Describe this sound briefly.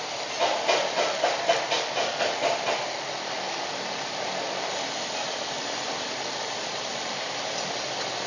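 Hand tools being handled on wooden planks while marking out timber.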